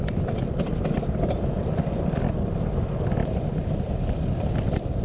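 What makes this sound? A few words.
wind noise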